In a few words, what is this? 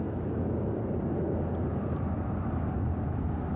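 aircraft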